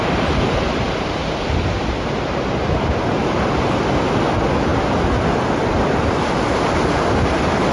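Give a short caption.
Ocean waves breaking and washing up on a sandy beach: a continuous rushing surf that slowly swells and eases in loudness.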